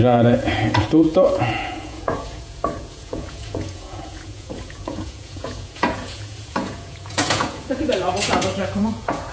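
A wooden spoon stirring rigatoni through shrimp, zucchini and tomato in a non-stick frying pan. Scattered clicks and scrapes against the pan, two louder knocks about a second in, over a light sizzle.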